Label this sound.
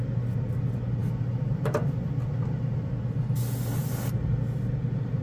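airbrush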